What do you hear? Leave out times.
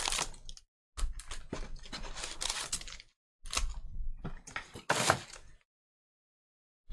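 Cardboard hobby box and foil-wrapped trading card packs being handled: crinkling and rustling as the packs are pulled out and set down on a table in stacks. The sound comes in irregular bursts separated by silent gaps, with a few sharp clicks.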